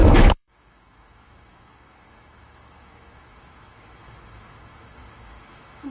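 Jeep driving on a rough dirt trail, a loud low rumble of engine and tyres with wind noise, cut off abruptly about half a second in. Near silence follows, with only a faint hiss that swells slightly near the end.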